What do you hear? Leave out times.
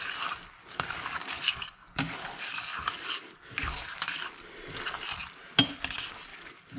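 Macaroni, vegetables and shredded cheddar being stirred in a stainless steel saucepan: irregular scraping and clicking against the metal pot throughout.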